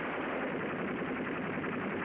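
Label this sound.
machine gun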